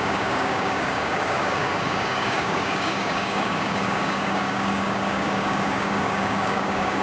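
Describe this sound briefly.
Steady drone of a working sugar mill's machinery: a constant hum with several held tones.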